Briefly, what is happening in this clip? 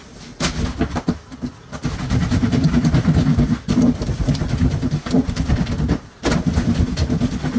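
Wet, soapy laundry scrubbed by hand on a corrugated metal washboard: irregular rubbing and squishing strokes of fabric against the ribs, with dripping suds.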